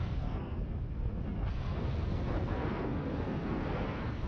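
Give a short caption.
Wind buffeting the microphone.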